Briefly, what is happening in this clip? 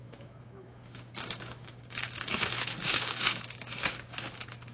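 Clear cellophane basket wrap crinkling and rustling as wrapped gift baskets are handled and moved.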